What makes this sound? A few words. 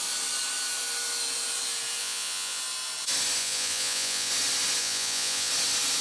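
angle grinder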